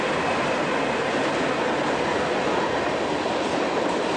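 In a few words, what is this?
freight train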